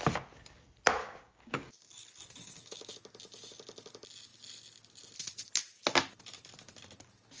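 Red crystal rhinestones poured from a plastic scoop into a clear plastic compartment box: a dense run of tiny clicks as the stones fall, with sharper plastic clicks and taps now and then and a louder clatter near the end.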